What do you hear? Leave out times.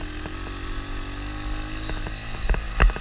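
Motorbike engine running while riding over a rough dirt road, with clatter and knocks from the bumpy surface.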